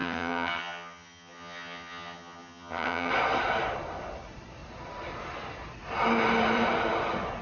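A man breathing audibly, three slow, faint breaths each lasting about a second and a half, spaced roughly three seconds apart.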